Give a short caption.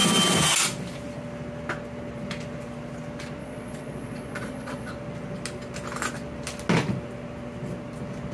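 Cordless drill with a hole saw cutting through a plastic tote lid.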